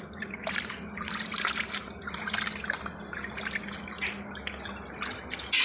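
Water dripping and trickling with small irregular splashes at the edge of a pond as meat is washed in a basin. A louder hiss starts suddenly near the end.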